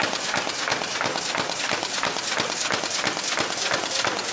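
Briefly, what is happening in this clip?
Signature FG carton folding machine running at speed, a fast, even mechanical clatter as 6-bottle carrier blanks are fed through.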